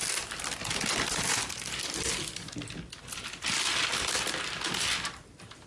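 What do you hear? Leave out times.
Thick plastic cover film on a diamond painting canvas crinkling and crackling as it is handled and pressed back onto the tacky adhesive by hand. It comes in bursts.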